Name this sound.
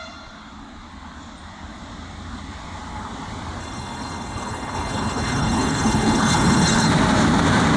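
freight train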